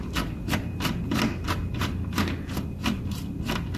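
Phillips screwdriver turning a screw out of a computer's speaker mount, with evenly spaced sharp clicks about three times a second as it turns.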